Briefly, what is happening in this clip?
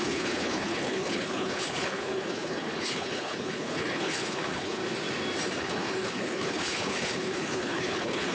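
CSX freight train of tank cars rolling past: a steady loud rumble of steel wheels on rail.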